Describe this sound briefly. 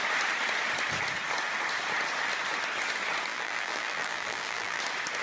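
Audience applauding, a steady dense clapping that keeps an even level without letting up.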